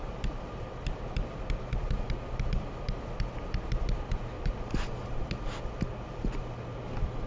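Pen stylus tapping and scratching on a tablet screen while handwriting, a rapid, irregular run of light clicks.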